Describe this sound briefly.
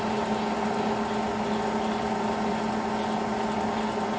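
Milling machine spindle running steadily under power, driving a tap in a floating tap holder into the workpiece.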